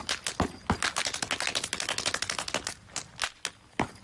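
A rapid series of sharp clicks or taps. It starts at a few a second, turns into a fast dense rattle about a second in, and thins out near the end.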